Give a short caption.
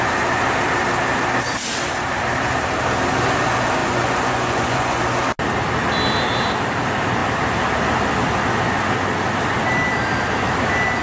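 Diesel engines of a KiHa 187 series railcar idling steadily while it stands at a platform.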